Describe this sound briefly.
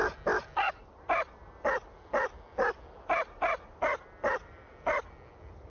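Dog barking and howling in a steady rhythm.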